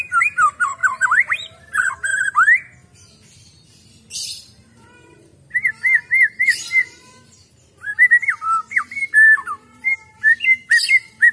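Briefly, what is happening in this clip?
White-rumped shama (murai batu), a wild-caught bird, singing loudly. It gives phrases of quick, repeated down-slurred whistles.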